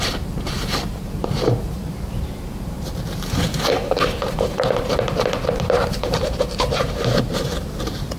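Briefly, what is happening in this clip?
A brush scrubbing cold bluing solution over the cleaned iron parts of an antique padlock, making rapid scratchy rubbing.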